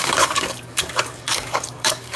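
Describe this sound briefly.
Hand potato masher pounding soft boiled cauliflower in a pot.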